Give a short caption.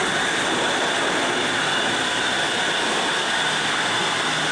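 Shonan Monorail suspended monorail train running close by as it pulls in, its running gear and drive giving a loud, steady hum with a high whine held on two pitches.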